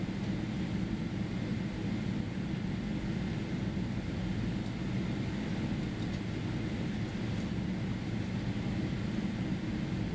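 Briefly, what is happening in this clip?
Boeing 747-400 jet engines at idle as the airliner taxis: a steady, loud rumble with a thin, constant whine.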